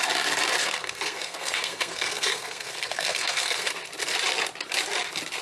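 Inflated latex modelling balloons (260s) being bent and twisted by hand: a dense run of latex rubbing with many small clicks.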